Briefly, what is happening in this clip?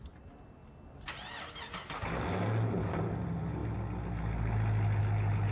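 Chevrolet Camaro SS V8 engine (6.2-litre) running.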